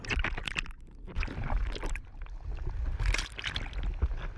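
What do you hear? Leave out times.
Whitewater of a small breaking wave rushing and splashing around a surfboard as it is caught and ridden, with spray striking close to the microphone in many sharp hits. A constant low wind rumble on the microphone underlies it.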